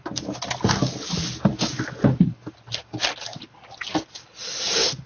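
Tabletop handling noise as a cardboard card box and a spiral notebook are moved: irregular light knocks and paper rustles, ending in a brief sliding swish about four seconds in.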